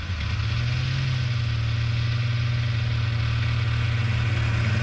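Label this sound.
snowmobile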